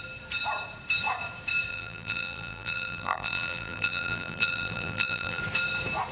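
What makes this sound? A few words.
steam train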